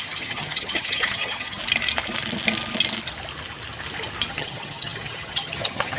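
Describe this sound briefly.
Water trickling and pouring, in several stretches that start and stop abruptly, with a few light clicks and a knock.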